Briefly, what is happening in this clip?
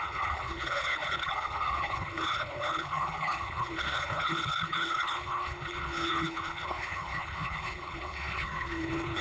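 Boat's motor heard underwater through a towed camera housing: a steady drone that wavers up and down in pitch, over a low rumble, with a few sharp knocks.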